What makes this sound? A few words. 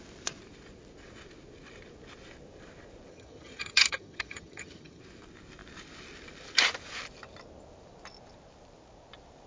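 ice auger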